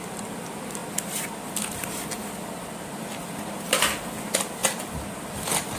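Cardboard pencil boxes and wooden pencils being handled: scattered light clicks and rustles, busiest between about three and a half and five and a half seconds in, over a steady low hum.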